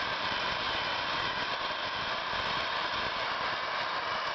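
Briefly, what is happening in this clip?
Sandblaster nozzle blasting abrasive grit with compressed air to strip paint from a steel locomotive cab: a loud, steady, jet-like hiss, with faint steady whistling tones running through it.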